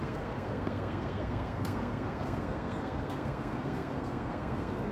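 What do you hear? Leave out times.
Tennis rally on an outdoor hard court.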